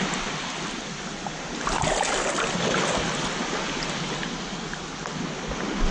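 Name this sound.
water waves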